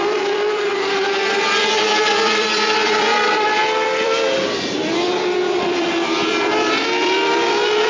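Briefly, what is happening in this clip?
600cc micro sprint cars racing, their motorcycle engines running flat out at high revs.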